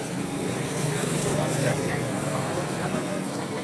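People talking on a city street over a steady low hum of vehicle traffic. The hum swells briefly about a second in.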